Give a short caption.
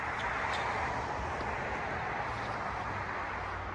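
Tennis ball struck during a rally.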